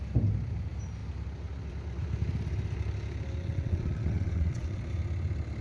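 Heavy diesel engine running steadily with a low throb, growing a little louder from about two seconds in. A short knock sounds about half a second in.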